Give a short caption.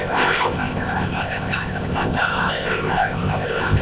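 Crowd babble, many men talking at once in a busy street, with a large vehicle's engine running close by.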